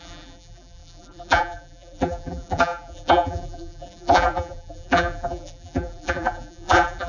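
Handling sounds at a fly-tying vise: sharp taps and ticks, about two a second, as thread is wrapped to tie in peacock herl on a hook. They start about a second in.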